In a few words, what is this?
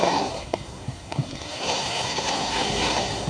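skis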